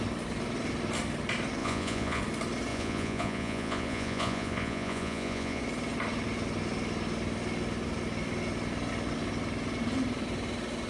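Small electric cotton candy machine running with a steady low motor hum, and a few faint clicks scattered through it.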